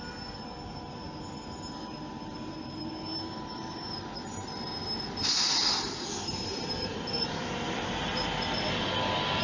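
Frecciargento high-speed electric train rolling slowly past along the platform, its wheels squealing in steady high tones over a running rumble that grows louder as the carriages draw level. A brief, loud hiss sounds about five seconds in.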